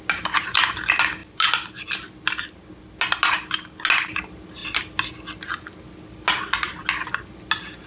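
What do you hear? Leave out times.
A spoon scraping and clinking against a glass bowl while stirring a thick sour-cream sauce, in irregular short strokes.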